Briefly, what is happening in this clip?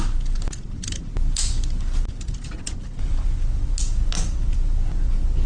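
LEGO Technic plastic pieces being handled and snapped together: irregular sharp clicks and small rattles as pins and beams are pushed into place.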